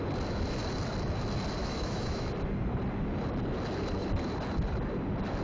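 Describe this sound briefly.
Steady noise of a boat under way: a Mercury 70 hp outboard running, water rushing along the hull, and wind buffeting the microphone.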